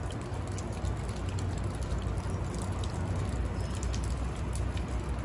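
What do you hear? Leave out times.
Big snowflakes falling on garden plants and bark mulch, a soft steady patter of many faint ticks, over a low steady rumble.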